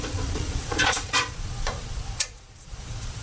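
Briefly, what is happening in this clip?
Clicks and knocks of hands handling the plastic upper cover of an old Grizzly benchtop bandsaw while removing it.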